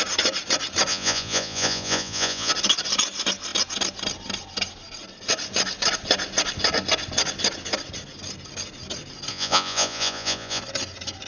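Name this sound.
scraping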